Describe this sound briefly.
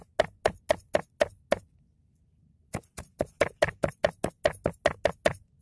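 A cleaver chopping raw minced chicken on a wooden cutting board.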